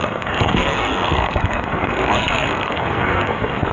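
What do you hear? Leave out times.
Irregular light knocks and clicks with some rubbing: handling noise from the fly rod, line and reel being worked aboard a small boat while fly line is stripped in by hand.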